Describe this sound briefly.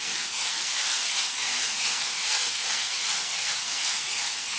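Grains being scraped and pushed across a large woven bamboo tray with a flat paddle. A few short separate scrapes come first.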